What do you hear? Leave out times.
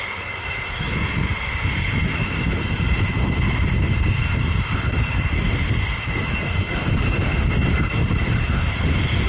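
Polish Air Force F-16 fighters taxiing at low power, their F100 turbofans giving a loud, steady high whine over a deep rumble that swells and eases as each jet passes.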